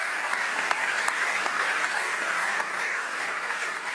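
A large theatre audience applauding, a dense steady clapping that begins to die down near the end.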